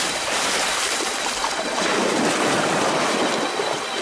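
Rushing surf ambience: waves swelling up about halfway through and easing off again.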